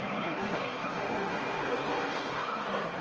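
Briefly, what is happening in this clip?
A 700 kW diesel generator set running: a steady, loud, unbroken mechanical din with no change in speed.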